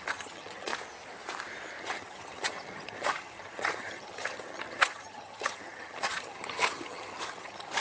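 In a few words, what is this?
footsteps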